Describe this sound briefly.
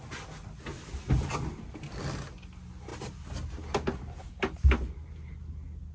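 A wooden cabin door being opened by hand: a few clicks and knocks from the door and its latch.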